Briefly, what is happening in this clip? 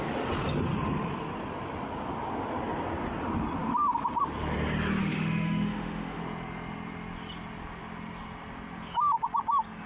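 Zebra dove cooing.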